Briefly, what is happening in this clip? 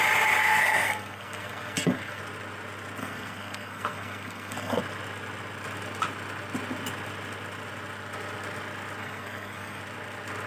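Electric wood lathe running with a steady hum as a teak chess-piece blank spins.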